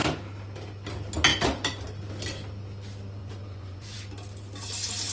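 A few clinks of utensils against cookware in the first two seconds, then near the end hot oil in a wok starts to sizzle as sliced onions go in to be sautéed.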